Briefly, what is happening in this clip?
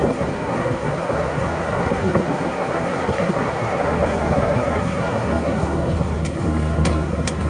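Nippon Sharyo portable diesel generator running steadily.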